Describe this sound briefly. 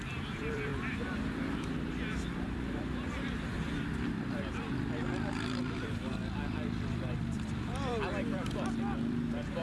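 Steady low rumble of nearby road traffic.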